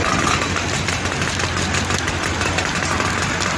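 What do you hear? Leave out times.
Fire engine's diesel engine running steadily, with the crackling of a burning car.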